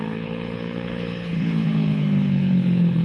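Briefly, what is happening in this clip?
Kawasaki ER-6n's parallel-twin engine through a LeoVince aftermarket exhaust with the dB killer removed, a loud open exhaust note.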